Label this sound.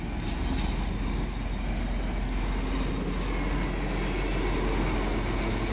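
diesel locomotive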